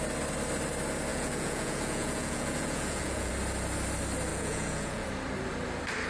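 Mobile crane's diesel engine running steadily, with a brief hiss near the end.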